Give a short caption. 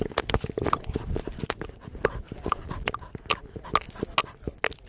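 A dog running through dry grass and mud, heard from a GoPro strapped to its body.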